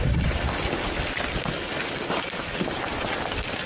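Donkey's hooves clip-clopping faintly and irregularly on a stony dirt road as it walks, with a short low rumble at the very start.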